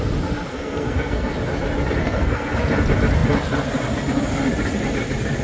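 A vehicle running, growing louder to a peak about two and a half seconds in and then easing off.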